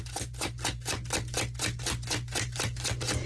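A deck of tarot cards being shuffled in the hands: a steady patter of about four card strokes a second, with a sharper snap near the end.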